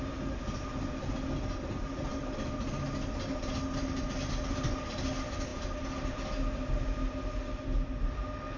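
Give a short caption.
Electric train running steadily, heard from the cab: a constant hum of a few held tones over a low rumble of the wheels.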